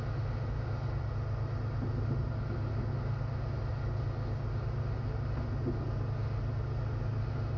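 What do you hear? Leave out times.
Silver Fern diesel railcar running steadily along the line, heard from the driver's cab: a constant low engine drone with wheel-on-rail running noise.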